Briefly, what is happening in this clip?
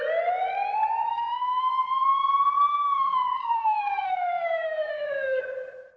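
Emergency siren in a slow wail.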